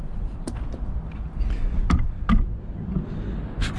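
Handling noise from hands working on wires and parts: a few light clicks and taps, with two sharper knocks half a second apart about two seconds in, over a low background rumble.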